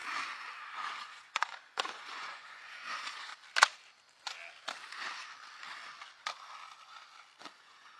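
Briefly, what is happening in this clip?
Aggressive inline skate wheels rolling on a concrete mini ramp, a steady rolling hiss broken by sharp clacks of landings and skates hitting the ramp's edge.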